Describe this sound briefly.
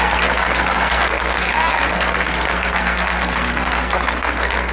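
Theatre audience applauding.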